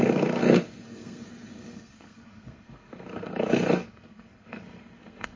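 VCR starting playback of a tape: two short buzzing whirs from the tape mechanism about three seconds apart, then a faint click near the end.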